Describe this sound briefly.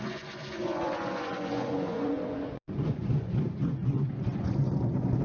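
A NASCAR Xfinity race car's V8 engine running at speed on the track, its pitch falling as it goes past.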